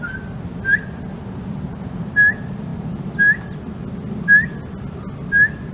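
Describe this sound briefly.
A man whistling by mouth in imitation of northern bobwhite quail calls, to gather a scattered covey.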